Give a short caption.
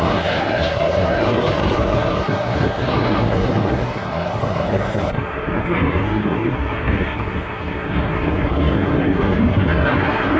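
Jet airliner engines at landing: an Airbus A350's Rolls-Royce Trent XWB engines running with a steady whine over engine noise as it touches down.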